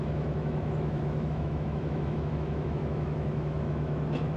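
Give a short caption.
Engine of heavy equipment running at a steady, unchanging speed, with a few faint clicks and knocks over the drone.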